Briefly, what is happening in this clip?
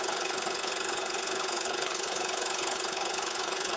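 Simplex E-7 35mm projector head and RCA 1040 soundhead running with film threaded.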